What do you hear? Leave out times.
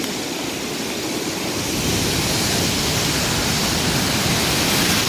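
Heavy storm surf breaking and strong storm wind, with gusts buffeting the microphone.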